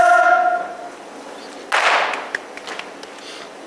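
A long, steady held note from a voice, fading out within the first second. Then quiet, broken by one sharp crack that rings away in the hall about two seconds in, and a few faint clicks.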